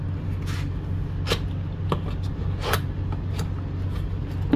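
Cardboard box being opened by hand: a handful of short, scattered scraping and rustling sounds as the seal tab is pulled and the flap lifted, over a steady low hum.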